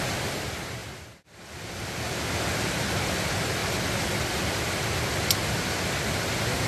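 Steady rushing of a rocky mountain stream flowing close by. It fades out and back in about a second in, and a single short sharp click comes near the end.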